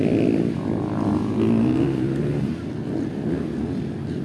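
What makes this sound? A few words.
dirt bike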